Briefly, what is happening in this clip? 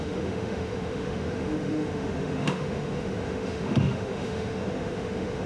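Steady low hum with a constant tone, over which a few short knocks sound as a glass beaker is handled upside down under water in a plastic basin.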